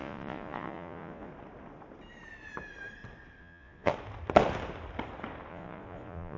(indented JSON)
{
  "title": "New Year's fireworks, Severodvinsk, Russia - New Year's fireworks",
  "date": "2014-01-01 00:20:00",
  "description": "New Year's fireworks.",
  "latitude": "64.54",
  "longitude": "39.78",
  "altitude": "7",
  "timezone": "Europe/Moscow"
}